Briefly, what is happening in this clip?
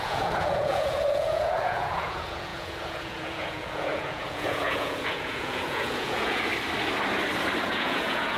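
RAF Eurofighter Typhoon's twin turbofan jet engines in a display flypast.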